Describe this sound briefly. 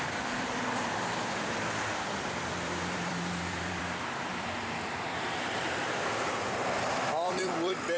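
Road traffic noise.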